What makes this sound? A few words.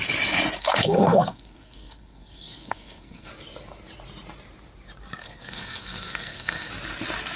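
water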